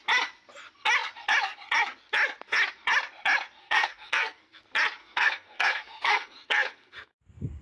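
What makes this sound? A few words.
dog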